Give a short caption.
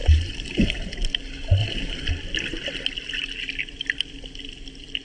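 Water splashing and trickling at low level, with a few brief, sharper splashes.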